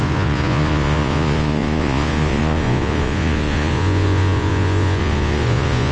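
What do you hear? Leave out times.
Bajaj Pulsar 180's single-cylinder four-stroke engine running on the move, its pitch rising and falling again and again with throttle and gear changes, with wind noise on the microphone.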